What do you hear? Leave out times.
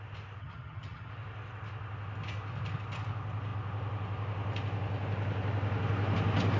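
Diesel locomotive working hard as it approaches, its engine note growing steadily louder with scattered rail clicks.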